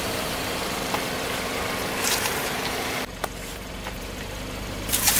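Car engine running slowly with a steady hum as it creeps over the pavement. About three seconds in, the sound cuts abruptly to a quieter low drone, with a single click soon after and a short hissing burst near the end.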